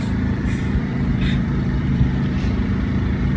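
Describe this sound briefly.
A motor engine running steadily, a low, even hum, with a few faint clicks over it.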